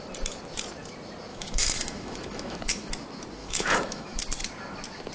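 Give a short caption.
Metal climbing gear clinking and jangling: carabiners and quickdraws on a rock climber's harness knocking together as he moves up the wall. It comes as an irregular run of sharp clicks.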